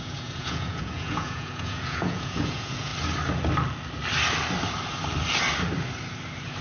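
Yogurt-marinated chicken drumsticks sizzling in a little oil in a metal pot while a spatula stirs them, scraping and knocking against the pot now and then. The frying hiss swells twice in the middle.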